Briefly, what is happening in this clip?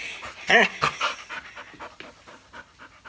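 Yellow Labrador retriever panting quickly with its mouth open.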